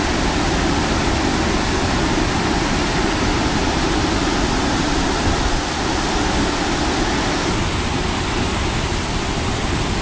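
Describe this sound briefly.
Steady rushing noise of a large waterfall.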